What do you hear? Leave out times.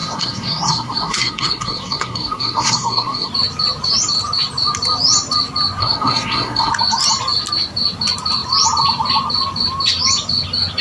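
An insect's steady, rapidly pulsing high trill.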